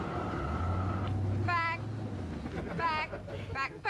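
A car engine running with a steady low hum that fades out after a couple of seconds, heard through the sketch's soundtrack, with short high-pitched cries from people over it.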